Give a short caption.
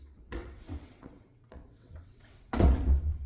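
Irregular knocks and thumps, about a dozen.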